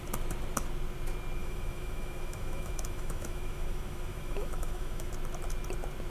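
Computer keyboard typing: irregular, faint key clicks over a low steady hum.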